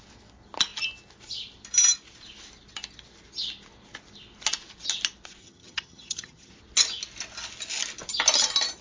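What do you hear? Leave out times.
Scattered metal clinks and clicks as a brass-and-copper fitting and hand tools are handled and knocked about at a workbench.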